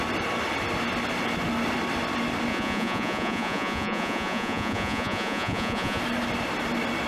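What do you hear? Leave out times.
Israel Railways double-deck passenger train rolling close past, a steady rumble of wheels on rail with a steady hum.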